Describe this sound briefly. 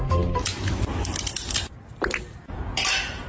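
A pet nail clipper snipping a cat's claws: a series of quick clicks at uneven intervals.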